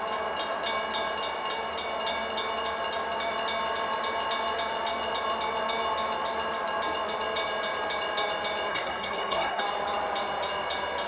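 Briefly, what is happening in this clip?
Southern Pacific freight train's lead diesel locomotives passing slowly down a steep grade, a steady whine of several tones over the train's running noise.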